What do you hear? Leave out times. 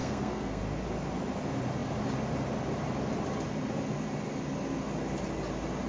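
Scania East Lancs OmniDekka double-decker bus under way, heard from inside the lower deck: a steady engine hum with road and body noise.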